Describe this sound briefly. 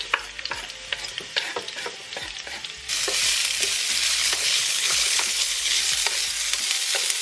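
Sliced bell peppers and onion frying in hot oil in a wok, with a wooden spatula knocking and scraping against the pan in many sharp clicks.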